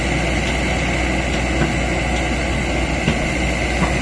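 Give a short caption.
Kobelco hydraulic excavator's diesel engine running steadily while its bucket pushes into the crown of a coconut palm, with scattered short sharp clicks and knocks.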